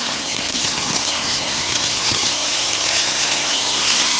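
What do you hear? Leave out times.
N-scale model electric trains (Tokyu 5000 series and 2020 series) running on model track, their wheels and motors making a fine rattling, clicking rolling noise. The noise builds as the trains speed up and come past close by.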